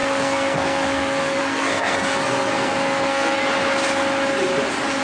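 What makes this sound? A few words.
machine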